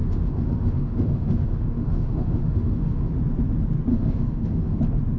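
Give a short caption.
Cabin sound of a 2021 BMW 228i Gran Coupe.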